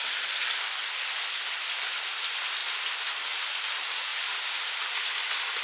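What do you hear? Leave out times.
Small waterfall pouring into a rock pool: a steady rush of falling water whose level and tone jump abruptly up and down a few times.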